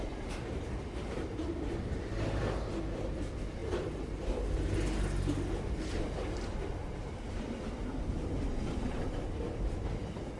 Balhannah Railway Station - Balhannah Freight Train
Freight Train from Melbourne Victoria about one hour from Adelaide, South Australia
Recorded with two Schoeps CCM4Lg in ORTF configuration inside a Schoeps/Rycote stereo blimp directly into a Sound Devices 702 CF Recorder
Recorded at 10:50am on 19 March 2010